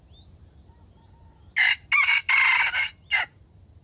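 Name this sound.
rooster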